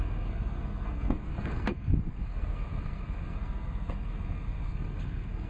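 Ford 6.7-litre Power Stroke V8 turbo-diesel idling with a steady low rumble. About a second in come two clicks and a thump as the truck's door is opened.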